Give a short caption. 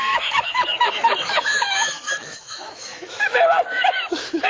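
A man laughing helplessly in high-pitched fits.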